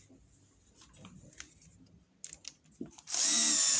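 Light clicks of small parts being handled, then about three seconds in a cordless electric screwdriver starts with a loud, steady whine as it drives one of the two screws back into a Briggs & Stratton lawnmower carburettor.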